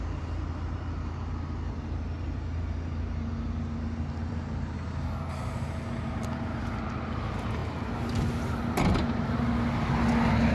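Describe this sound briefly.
Clicks and knocks from working the boot fittings and tailgate of a Volkswagen Touran.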